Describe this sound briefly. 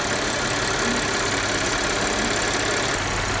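Audi V6 TFSI engine idling steadily with its mechanical clatter, untreated before an anti-friction oil additive.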